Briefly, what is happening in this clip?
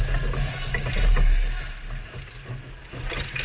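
Ice hockey play along the boards, heard through a camera mounted on them: a string of sharp knocks and clacks as sticks, the puck and players hit the boards, over skates scraping the ice. A heavy low rumble from the boards shaking comes and goes.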